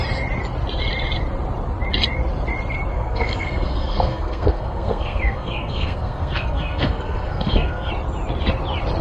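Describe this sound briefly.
Small birds chirping and calling in quick short notes, with faint rustling and a few knocks as wood-chip mulch is pulled back with a long-handled garden tool.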